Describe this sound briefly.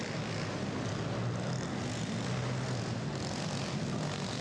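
Several small pit bike engines running together in a steady, continuous buzz as the bikes race over a dirt track, heard inside a large indoor hall.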